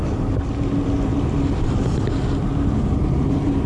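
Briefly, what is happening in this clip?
A boat motor running steadily with a constant low hum, with wind rumbling on the microphone.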